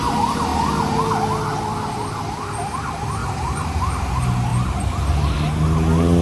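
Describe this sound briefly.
Fire engine siren in a fast yelp.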